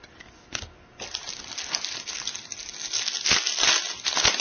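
Foil trading-card pack wrapper crinkling and tearing as it is pulled open by hand, loudest near the end, after a single click about half a second in.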